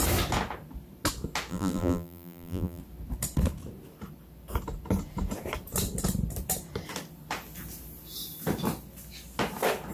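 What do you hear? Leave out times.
Scattered light knocks and clicks from a phone camera being handled and carried around a kitchen.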